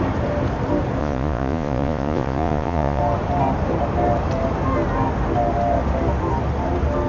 Piazza del Popolo, Rome, Carillion 1
Piazza del Popolo, Rome.
Carillion